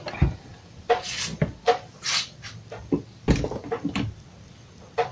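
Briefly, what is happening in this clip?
Irregular scraping, rubbing and clicking of hard plastic as a CRT television's plastic cabinet and circuit board are handled and shifted.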